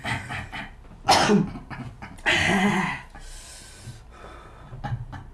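A man coughing after a mouthful of raw onion: one sharp, loud cough about a second in, then a longer, throatier cough about two and a half seconds in.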